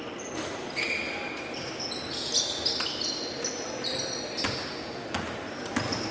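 Basketball sneakers squeaking in short, high chirps on a hardwood gym floor, with a basketball bouncing and thudding several times during play.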